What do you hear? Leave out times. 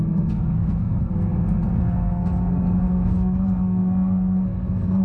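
Peugeot rally car's engine heard from inside the cabin, pulling hard at high revs.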